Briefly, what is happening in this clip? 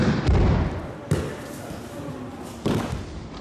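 Bodies hitting tatami mats as an aikido partner is thrown and takes breakfalls: a series of about ten heavy thuds and slaps at irregular intervals.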